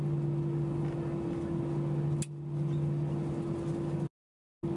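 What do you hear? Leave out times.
Cabin noise of a Boeing 737 taxiing on its idling twin CFM56 engines: a steady hum.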